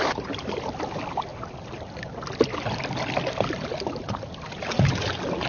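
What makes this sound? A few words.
water and birds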